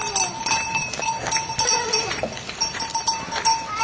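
Sheep or goat flock bleating, with two short bleats, one at the start and one about two seconds in, over a run of repeated light clinking from livestock bells.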